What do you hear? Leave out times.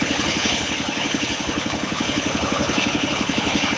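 Homemade engine-driven circular saw bench running steadily and ripping a coconut-wood log lengthwise.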